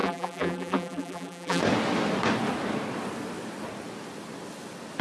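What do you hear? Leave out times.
Aerial firework shells bursting.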